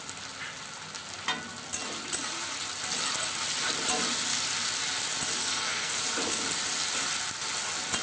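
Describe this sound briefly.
Onions and tomato wedges sizzling in hot oil in a metal kadhai, with a steel spatula stirring and clicking against the pan.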